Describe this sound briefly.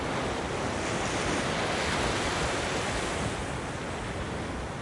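Ocean surf: small waves breaking over rocks and washing up a sand beach, a steady rushing hiss that swells as each wave breaks and ebbs between them.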